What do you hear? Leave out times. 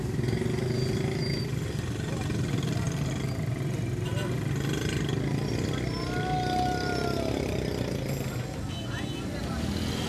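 Busy street traffic noise, mostly motorcycle engines running, with the chatter of many people in the background. The rumble is steady and loud throughout.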